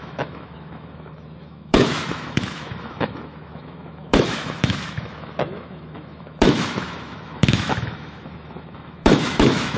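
Booming Bulldog 'Second Amendment' firework going off in a run of aerial shots, one group about every two and a half seconds. Each group is a sharp bang that rings on briefly, followed by one or two lighter reports.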